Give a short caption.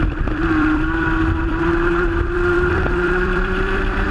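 Rotax Max Junior 125cc single-cylinder two-stroke kart engine at racing speed, heard onboard.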